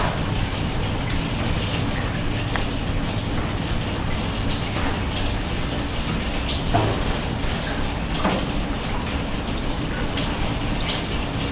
Innstraße, Innsbruck, Österreich - Raindrops in the courtyard
vogelweide, waltherpark, st. Nikolaus, mariahilf, innsbruck, stadtpotentiale 2017, bird lab, mapping waltherpark realities, kulturverein vogelweide, dripping rain from rooftop